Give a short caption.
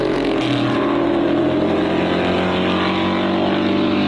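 Several race car engines running hard on the circuit, overlapping, their pitch rising and falling again and again as the cars accelerate, lift and change gear.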